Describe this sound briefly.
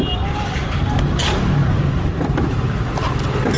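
Street-stall chatter and a few clinks.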